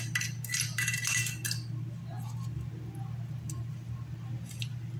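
Metal spoon scraping and clinking against a ceramic dish while stirring a thick salt-and-Vaseline paste: a quick run of scrapes in the first two seconds, then fainter ones, over a low steady hum.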